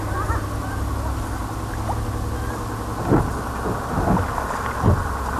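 Steady wind rumble on the microphone, then from about three seconds in, several splashes as a hooked white bass thrashes at the water's surface while being reeled in.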